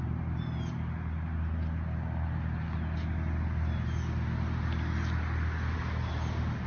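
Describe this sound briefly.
A steady low motor-like hum throughout.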